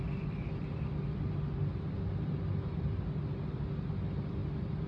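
Steady low hum with an even background noise, no distinct clicks or knocks.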